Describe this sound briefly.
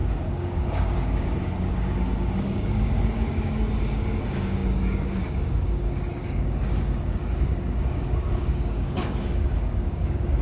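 Large engine machinery running steadily: a deep rumble with a constant hum.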